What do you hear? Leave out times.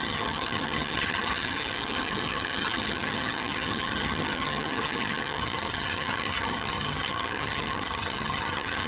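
Borewell drilling rig running steadily, with a strong column of water blasting up out of the bore and spraying down: the bore has struck a heavy flow of water.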